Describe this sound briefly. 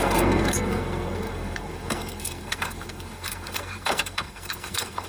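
Scattered light clicks and rattles.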